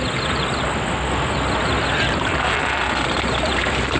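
Water splashing and running off a bamboo-poled lift net as it is hauled up out of a river; the splashing grows over the second half.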